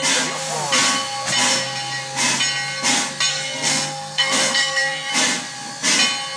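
Steam locomotive venting steam and water from the bottom of its boiler in a blowdown. The loud hiss swells in regular surges about twice a second over a steady whistling tone, with a short knock near the end.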